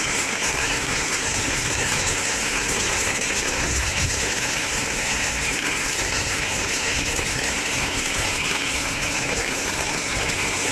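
Hilsa steaks in mustard sauce simmering in a pan, the sauce sizzling and bubbling with a faint, steady hiss.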